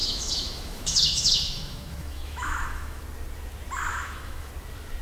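Birds calling: rapid high chirps for the first two seconds, then a harsh call repeated about every second and a half, over a low steady rumble.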